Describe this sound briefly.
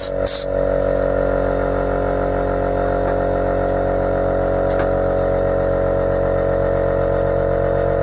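Air compressor running steadily with a rhythmic low pulse.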